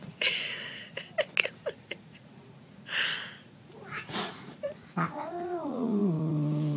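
Domestic cats squaring off: a few short hisses, then one long, low yowl that dips in pitch and holds for about two and a half seconds, a cat's warning at the other cat.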